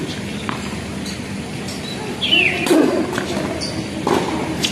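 Tennis ball being struck by rackets and bouncing on an outdoor hard court: a series of sharp pops, the loudest about three and four seconds in. Birds chirp faintly in the background.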